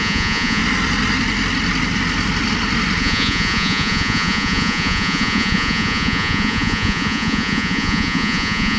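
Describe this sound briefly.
An engine running steadily.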